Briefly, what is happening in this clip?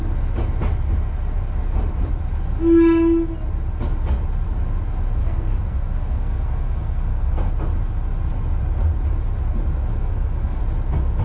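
Kishu Railway diesel railcar running slowly on jointed single track, its engine rumbling steadily with wheel clicks over the rail joints.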